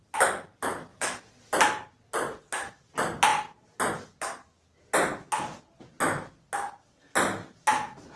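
Table tennis rally: a ping-pong ball clicking back and forth between paddles and the table, about two sharp hits a second, often in close pairs of bounce and stroke, kept going without a break.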